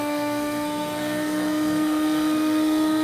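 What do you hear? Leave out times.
Table-mounted router running under load as a walnut cutting board is fed across a core box bit to cut a juice groove.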